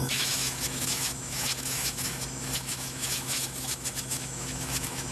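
Zumaq handheld laser welder firing on stainless steel: a hissing crackle full of rapid pops, starting about a third of half a second in, over a steady low machine hum.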